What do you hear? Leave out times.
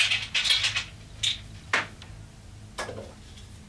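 Dishes and kitchen utensils clattering on a counter: scattered single knocks.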